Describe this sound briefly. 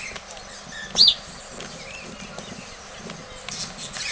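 A bird singing.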